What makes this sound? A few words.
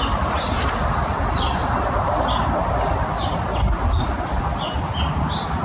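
bird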